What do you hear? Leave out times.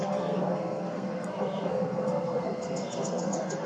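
Small birds calling.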